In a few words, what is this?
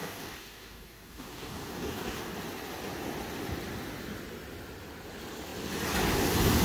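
ocean waves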